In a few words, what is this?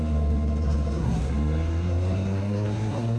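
car engine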